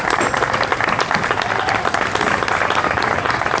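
Audience applauding: dense, steady clapping at the close of a wind band's piece.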